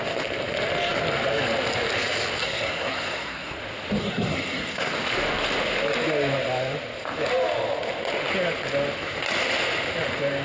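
Ice hockey play in an indoor rink: skate blades scraping and carving on the ice, with stick and puck clacks and several sharp knocks, the loudest near the end.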